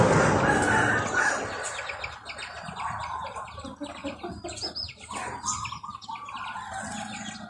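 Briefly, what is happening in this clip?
Chickens clucking in short repeated calls, with small birds chirping throughout.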